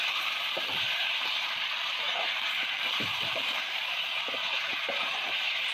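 Chicken pieces sizzling in hot oil in a kadai, a steady hiss, while a metal spoon stirs them, scraping and knocking against the pan now and then.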